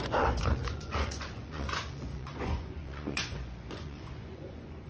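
Golden retriever puffing and snuffling in short bursts, about one a second, as it mouths a small green plastic toy, with a sharp click about three seconds in.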